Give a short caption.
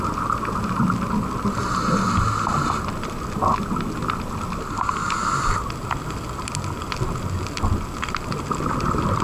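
Underwater sound through a diving camera: a steady muffled hiss with scattered sharp clicks, and three short hissing breaths from a diver's scuba regulator.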